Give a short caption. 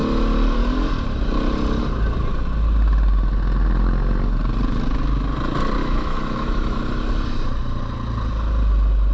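Four-stroke single-cylinder dirt bike engine running under way on the trail.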